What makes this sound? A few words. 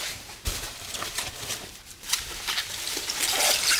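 bubble wrap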